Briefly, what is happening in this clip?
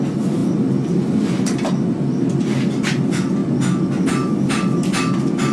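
Belt grinder running with no work on the belt: a steady hum.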